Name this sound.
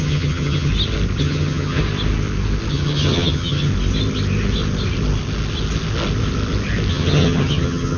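hummingbird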